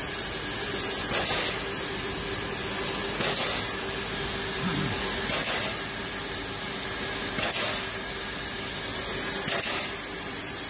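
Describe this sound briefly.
Mamata pouch bag-making machine running: a steady hum and hiss.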